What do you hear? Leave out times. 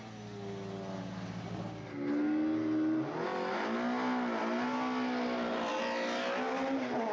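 A VW Golf GTI 16V hillclimb car's four-cylinder engine at full throttle, its pitch climbing and dropping with each gear change.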